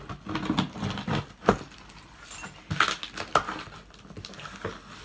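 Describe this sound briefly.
A key is dragged through the packing tape on a cardboard shipping box while the key ring jangles, with scraping and rustling of the cardboard.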